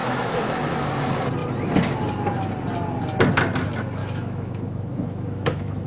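City bus sounds: a steady hiss for about a second and a half, then a few sharp knocks and clunks, with a faint falling whine between them.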